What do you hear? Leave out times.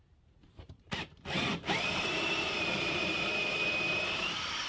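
Handheld electric drill with an 18 mm spade bit boring deeper into a wooden block. A few short clicks come first.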